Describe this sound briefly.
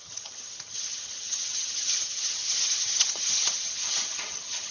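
Calves mooing.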